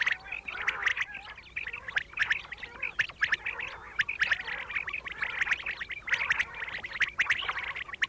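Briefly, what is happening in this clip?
Common quail calling: a dense, continuous chorus of short, rapid, overlapping chirping calls, as used in a recording to lure quail.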